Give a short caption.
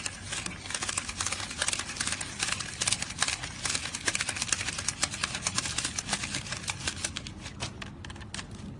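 A stack of paper banknotes being counted fast by hand, the notes flicked past the fingers one after another in a dense run of crisp snaps.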